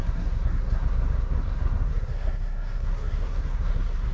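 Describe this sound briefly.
A vehicle engine running steadily: an even, low drone.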